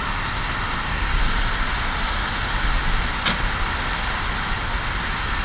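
Steady hiss and rumble of road traffic passing on an adjacent road, swelling slightly now and then, with a faint click about three seconds in.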